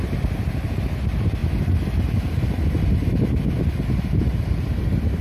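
Small sea waves washing and rustling onto a pebbly beach, under a heavy, uneven rumble of wind buffeting the microphone.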